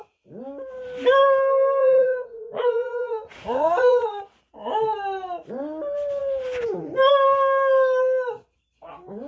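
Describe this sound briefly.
A husky howling in a run of about eight drawn-out calls, most held steady at one pitch and several starting with a short rising yelp.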